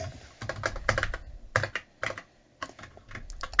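Typing on a computer keyboard: irregular runs of keystrokes with short pauses between them, entering a change to a line of code.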